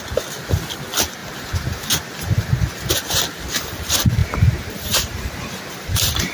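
Footsteps pushing through dry brush: irregular crunches and sharp twig snaps, about one or two a second, with soft low thumps between them.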